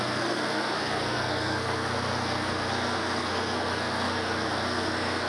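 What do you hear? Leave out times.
Wood-Mizer LT15 portable bandsaw mill's gas engine running steadily while its band blade saws through a pine log.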